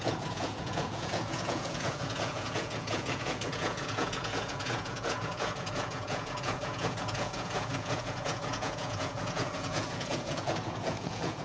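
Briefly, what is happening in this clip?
A group of young rabbits chewing fresh greens: a continuous, dense, rapid clicking and crunching from many mouths at once.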